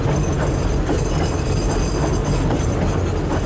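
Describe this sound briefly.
Narrow-gauge railway carriage on the move, heard from inside: a steady rumble from the wheels with many short clicks over the rail joints, and a thin high squeal from the wheels through much of it.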